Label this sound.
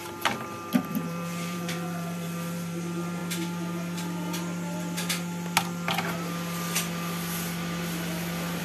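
hot air gun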